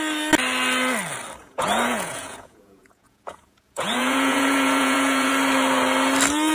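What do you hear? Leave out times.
Electric stick hand blender running in a beaker of wet tamarind-and-mint chutney mixture, a steady motor hum.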